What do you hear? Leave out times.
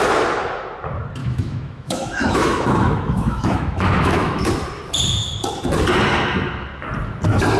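Squash rally.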